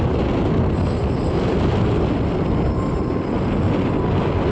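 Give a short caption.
Jet roar of an eight-ship formation of KAI T-50 trainer jets, each with a single General Electric F404 turbofan, flying past.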